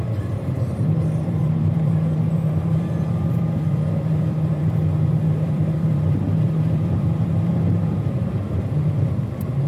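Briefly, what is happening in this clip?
Steady engine and road noise heard from inside a car driving through a road tunnel, with a low drone that shifts in pitch now and then.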